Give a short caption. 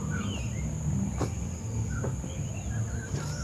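Wild birds calling in woodland.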